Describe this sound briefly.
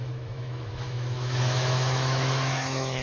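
A rally car passing at speed.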